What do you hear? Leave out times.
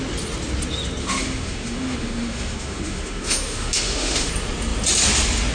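Outdoor street ambience: a steady low rumble with a few brief scuffs and rustles.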